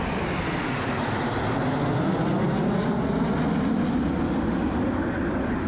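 Formation of Aermacchi MB-339 jet trainers, each with a single turbojet, flying past overhead: a loud, steady jet rush that swells a little past the middle. A short, quick run of clicks about two-thirds of the way through.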